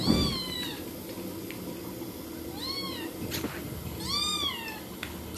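Kitten meowing four times, each call rising and then falling in pitch, the last one the longest and loudest. A short low thump comes with the first meow.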